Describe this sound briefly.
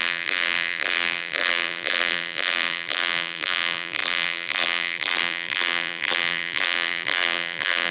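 Steam exhaust chuffs of a sound-fitted model steam locomotive pulling away.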